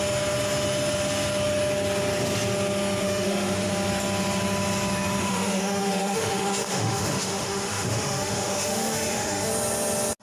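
Haitian plastic injection molding machine running, a steady machine hum made of several held tones over a noisy drone, with a few faint knocks about six to seven seconds in.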